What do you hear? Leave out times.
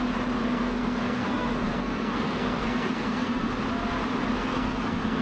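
An engine running steadily: a loud, even drone with a constant low hum.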